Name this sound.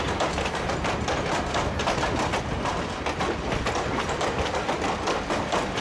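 passenger train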